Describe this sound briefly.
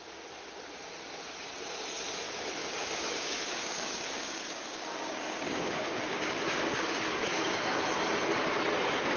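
Freight train passing at speed.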